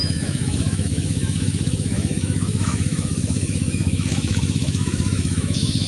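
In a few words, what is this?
motor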